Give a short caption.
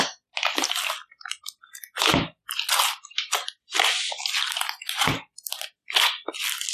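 Hands kneading and squeezing a large mass of slime in a plastic tub.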